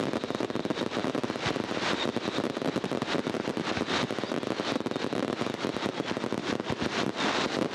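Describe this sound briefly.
Fireworks display in full barrage.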